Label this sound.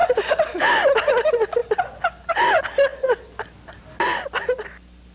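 laughter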